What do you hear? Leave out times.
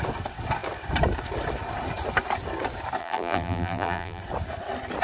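Oxen and a person walking a wooden plough through dry soil.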